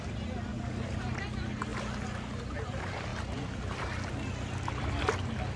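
A boat engine running steadily with a low hum, fading out near the end, under the chatter of people wading around it.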